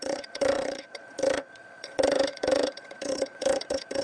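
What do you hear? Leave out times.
A hand rasp and a wide chisel scraping and paring cypress wood, mostly in a long run of quick short strokes.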